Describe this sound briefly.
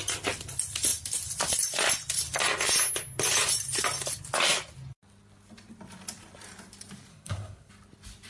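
Rapid clinking and rattling of small hard objects knocked about on a hard floor by a pet caique, in quick irregular clusters.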